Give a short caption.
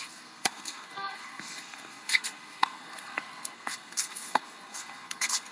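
Tennis ball struck by rackets and bouncing on an outdoor hard court.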